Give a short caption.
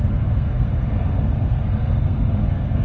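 Steady low running rumble of an NS Sprinter Nieuwe Generatie (SNG) electric multiple unit, heard from its driver's cab.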